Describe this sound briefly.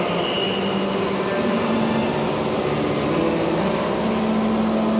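Handheld wet polisher running on a granite edge, a steady motor whine with a lower hum that comes and goes as the work goes on.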